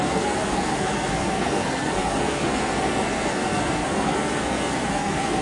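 South Western Railway Class 455 electric multiple unit standing at the platform, its onboard equipment giving a steady hum with one constant tone.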